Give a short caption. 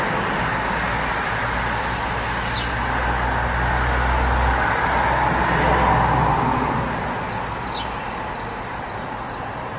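Steady high-pitched drone of an outdoor insect chorus.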